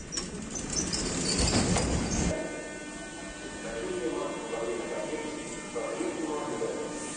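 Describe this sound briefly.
Soviet-built 81-717.5M metro train accelerating away from the platform: its traction motors give a whine of several tones rising steadily in pitch, over loud running noise.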